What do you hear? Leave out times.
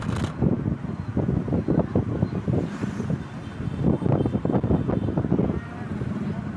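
Wind buffeting the microphone in uneven gusts while riding through town street traffic, with the engines of surrounding motorbikes and cars underneath.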